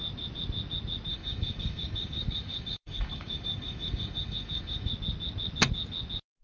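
A cricket chirping in a fast, even pulse over a low rumbling hiss, breaking off briefly twice, with one sharp click near the end.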